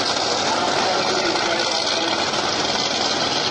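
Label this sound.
dragster engine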